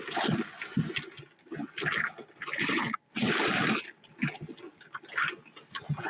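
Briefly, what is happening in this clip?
Hand-cranked Louet Classic drum carder turning in spurts, its wire carding cloth rasping through wool roving as the fibre is fed onto the drum, with small clicks between the strokes.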